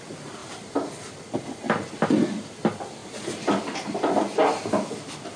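A string of light knocks and clicks from painting materials being handled, irregular, a few a second, the loudest about four and a half seconds in.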